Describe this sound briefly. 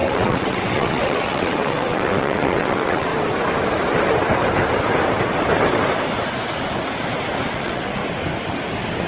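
Ocean surf washing onto a sandy beach: a steady hiss that swells and eases.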